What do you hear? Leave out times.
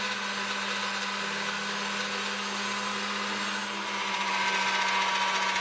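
Motor of a Marcato Atlas Motor electric pasta machine running steadily, its rollers turning as a sheet of dough is fed through to roll it thin.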